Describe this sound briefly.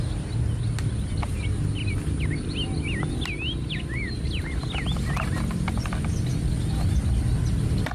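Scattered sharp clicks of a hard plastic toy truck transporter case being handled, its clear plastic lid and panel being worked, over a steady low rumble.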